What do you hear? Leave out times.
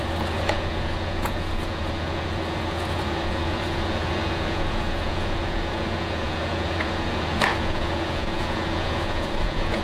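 Steady machine noise from a motor or fan, with a constant low hum, and a few sharp clicks and taps as the plastic parts of a chainsaw are handled and taken apart.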